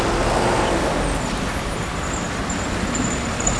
Sec., Zhongxing Rd., Wujie Township - At railroad crossing
At railroad crossing, Traffic Sound, Trains traveling through
Zoom H6 MS+ Rode NT4
Wujie Township, Yilan County, Taiwan, 25 July